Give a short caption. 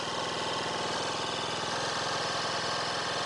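Pocketbike's 90cc four-stroke single-cylinder engine running on its stand, its speed shifting up and down a few times. This is its test run after a piston seizure.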